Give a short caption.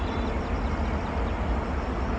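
WAP-7 electric locomotive hauling a passenger train on approach: a steady rumble that grows gradually louder.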